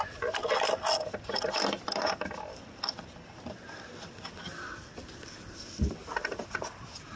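Roof-rack crossbar clamp's tightening knob turned by hand against its rail fitting, giving a run of small clicks and rattles in the first couple of seconds and another brief cluster about six seconds in.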